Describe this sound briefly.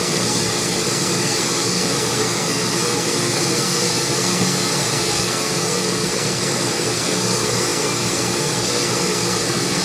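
Steady fan-like whir with a low hum from a 3 kW induction heating system running, level and unchanging.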